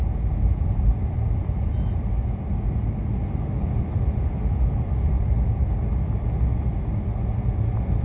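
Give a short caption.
Car driving on a snow-covered road, heard inside the cabin: a steady low rumble of tyres on packed snow with the engine running underneath.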